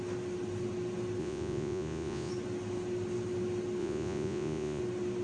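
Steady machine hum, like a fan or air-conditioning unit running in the room, with one constant tone.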